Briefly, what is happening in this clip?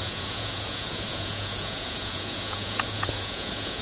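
Timber rattlesnake rattling its tail, a loud, steady high buzz that is its defensive warning.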